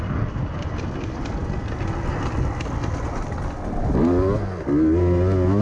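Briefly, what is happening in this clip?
KTM 150 EXC TPI's fuel-injected two-stroke single-cylinder engine revving high under throttle.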